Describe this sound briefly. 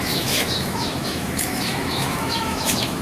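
Close-up eating sounds: fingers mixing rice and curry against a steel plate, with wet chewing and lip smacks, a run of short clicks and smacks.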